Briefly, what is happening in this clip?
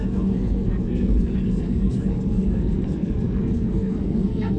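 Airbus A320's jet engines heard from inside the cabin, humming steadily at low power while the aircraft taxis onto the runway.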